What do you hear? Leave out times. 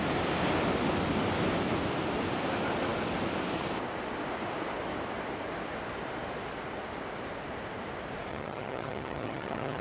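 Steady rushing of moving water that slowly swells and eases.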